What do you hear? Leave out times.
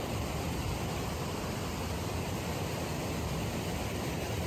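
A 65-foot waterfall rushing steadily: a loud, unbroken noise of falling water.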